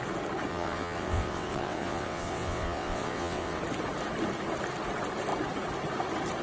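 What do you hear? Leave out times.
A stream running steadily, an even rushing of water.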